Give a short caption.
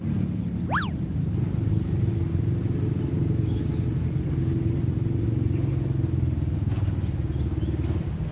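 Motorcycle and street traffic noise, a steady low rumble.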